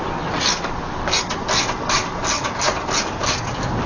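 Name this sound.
footsteps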